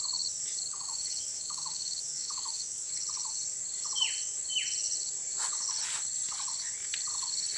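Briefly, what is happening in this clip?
Steady high-pitched insect drone with birds calling over it.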